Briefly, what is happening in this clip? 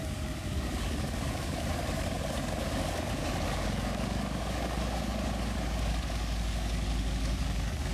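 Radial engine of a Boeing Stearman biplane idling on the ground with its propeller turning.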